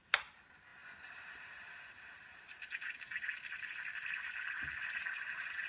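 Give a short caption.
La Pavoni Professional lever espresso machine pulling a shot.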